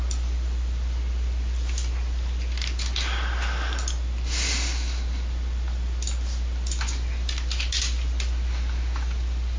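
Scattered light clicks of a computer mouse and keyboard at a desk, bunched in small groups, over a steady low electrical hum.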